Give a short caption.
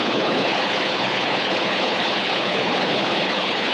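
Steady engine and propeller noise of a single-engine light aircraft descending on approach, an even hiss with a faint low hum under it.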